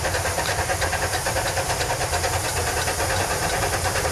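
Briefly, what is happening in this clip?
Climax geared steam locomotive working its train, with a rapid, even chuffing exhaust and hiss of steam. It grows steadily louder as it approaches.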